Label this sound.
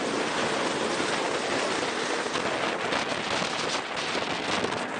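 jet engine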